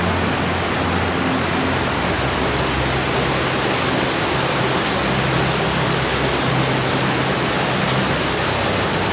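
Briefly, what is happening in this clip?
Steady, loud rushing of flowing water.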